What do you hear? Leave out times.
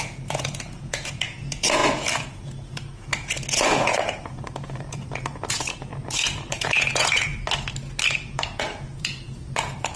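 Toy velcro fruit being cut with a plastic toy knife.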